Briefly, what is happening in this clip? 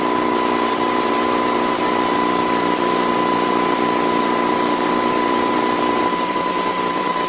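Steady hiss with a constant high tone and a low hum, unchanging throughout and with no other sound in it: background noise of an old videotape recording.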